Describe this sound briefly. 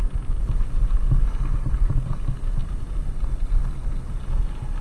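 Wind rumbling on a helmet-mounted camera's microphone while riding a bicycle down a loose gravel track, with tyres crunching over the stones and scattered clicks and rattles throughout.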